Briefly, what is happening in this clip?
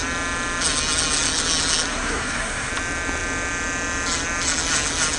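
Small battery-powered grinding pen (a Dremel-like rotary tool) running with a thin, high whine while its tip grinds old spot welds off a battery's tabs. The harsher grinding hiss comes and goes in several spells as the tip is pressed on and lifted.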